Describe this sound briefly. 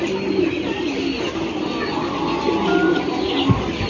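Poultry-yard birds calling.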